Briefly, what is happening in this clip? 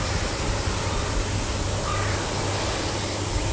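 A crow cawing a few times, short separate calls over a steady low rumble of wind on the microphone.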